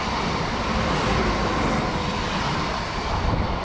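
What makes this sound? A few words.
train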